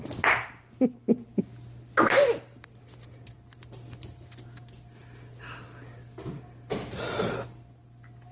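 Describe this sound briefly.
A person's wordless, breathy sounds, a few short gasps or whispered breaths, with three quick soft taps between the first two.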